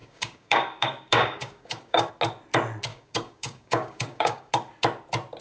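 Pestle (ulekan) pounding and grinding shallots and garlic in a mortar (cobek), a steady run of sharp knocks at about three a second, making a coarse spice paste.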